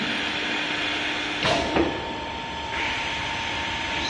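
Automatic glass drilling machine running with a steady motor whine, grinding through the glass sheet in two spells of harsh hiss, each ended by a sharp mechanical clunk, about one and a half seconds in and near the end.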